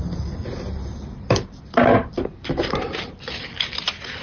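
Cardstock being creased with a Teflon folding tool and handled: light paper rustling with a few short taps and knocks, the loudest about two seconds in.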